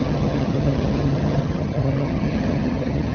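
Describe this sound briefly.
Sea waves surging and breaking over granite shore rocks, a continuous rushing wash of surf.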